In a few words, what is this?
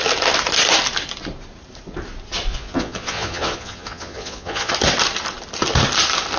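plastic packaging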